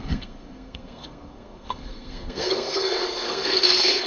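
A few faint clicks as a small screw hook is twisted by hand into a white tabletop. Then, from about two and a half seconds in, a steady scraping rub as a soda can slides across the tabletop, pulled by fishing line.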